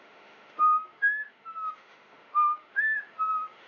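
A person whistling a short tune: two matching three-note phrases, each going low, high, then back to the middle, the second starting about a second and a half after the first.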